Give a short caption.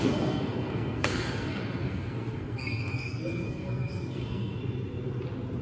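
Badminton rackets striking the shuttlecock in a doubles rally.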